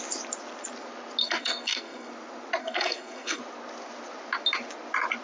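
Light metallic clicks and clinks, in small clusters, as the three mounting bolts are fitted through a Bafang M600 mid-drive motor and the e-bike frame.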